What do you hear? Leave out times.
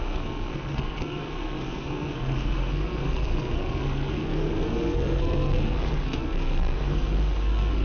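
Car engine and road noise heard from inside the cabin while driving.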